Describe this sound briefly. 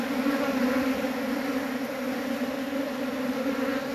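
A large cluster of bees buzzing at their nest: one steady, unbroken hum of many wings.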